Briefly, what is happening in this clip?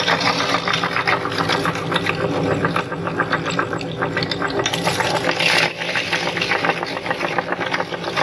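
Meat grinder running steadily as it grinds orange jelly candies: a continuous mechanical whir with a fast, even rattle.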